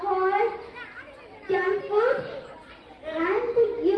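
Speech only: a young girl's voice speaking into a microphone, in short phrases with brief pauses.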